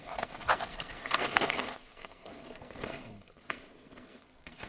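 Mountain bike tyres rolling and skidding over loose dirt and rock on a downhill trail, in uneven bursts of gritty noise. The noise is loudest in the first two seconds, dies down, then picks up again near the end.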